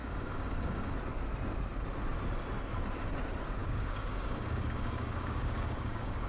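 Royal Enfield Interceptor 650's parallel-twin engine running steadily at cruising speed, mixed with heavy wind rumble on the camera microphone.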